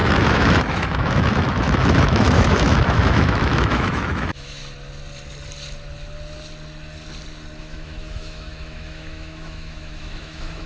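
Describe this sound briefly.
Loud wind rushing over the microphone while travelling fast along a road.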